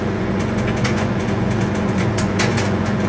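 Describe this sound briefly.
Lift Mech elevator's drive running with a steady hum and light clicks as the car travels.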